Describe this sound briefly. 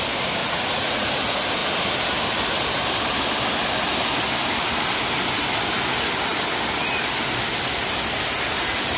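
Man-made garden waterfall: water cascading over a rock wall into a shallow pool, with a steady, unbroken rush.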